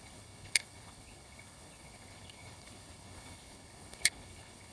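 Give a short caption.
Steady rain falling, an even hiss, with four sharp clicks scattered through it.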